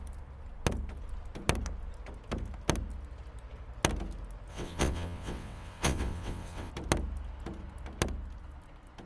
Piatkowo District, Poznan
melting snow dripping on plastic roof